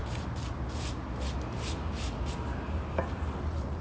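Light, quick scraping and rustling of potting soil being brushed and cleared around a potted plant with a plastic scoop and gloved hands, several strokes a second, over a steady low hum.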